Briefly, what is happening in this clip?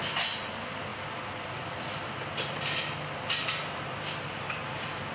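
Scattered light clinks and taps of spoons against steel saucepans and a porcelain plate during plating, over a steady background rush of a commercial kitchen.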